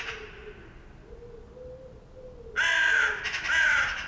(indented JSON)
{
  "title": "Berlin Bürknerstr., backyard window - magpies and dun crows",
  "date": "2013-02-10 13:45:00",
  "description": "magpies and dun crows get excited about something\n(sony pcm d50)",
  "latitude": "52.49",
  "longitude": "13.42",
  "altitude": "45",
  "timezone": "Europe/Berlin"
}